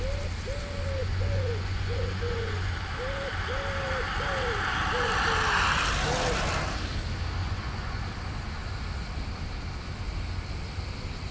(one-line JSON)
{"title": "Via Rhôna, Vions, France - ça roule", "date": "2022-07-10 11:55:00", "description": "Au bord de la via rhôna, quelques insectes dans les talus, un loriot dans un bosquet, cigales en fond, quelques cyclistes de passage, sous l'ardent soleil et un léger vent de Nord.", "latitude": "45.83", "longitude": "5.80", "altitude": "236", "timezone": "Europe/Paris"}